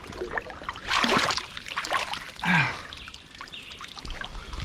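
Shallow swamp water splashing as a hand plunges in and snatches a crab, loudest about a second in, with smaller splashes after it. A short grunt-like voice sound comes near the middle.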